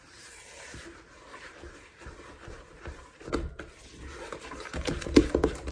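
A spatula mixing ground almonds into a thick frangipane batter in a plastic mixing bowl. It starts as soft scraping and rubbing, then from about halfway the spatula taps and knocks against the bowl in quick, uneven strokes.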